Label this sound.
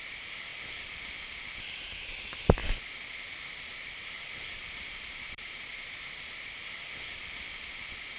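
splash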